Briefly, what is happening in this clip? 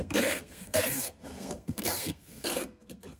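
Cardboard boxes being carried, set down and stacked.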